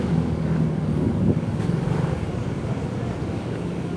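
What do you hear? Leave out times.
Motorcycle engine running steadily at low speed, heard from the bike itself, over the hum of slow, congested street traffic.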